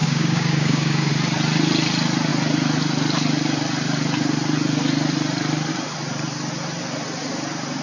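A steady low hum of an engine running, which drops off about six seconds in. A brief high squeak comes near the end.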